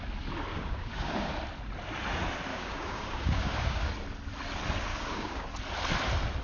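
Small waves washing onto a sandy beach, the surf rising and falling as each one comes in, with wind buffeting the microphone.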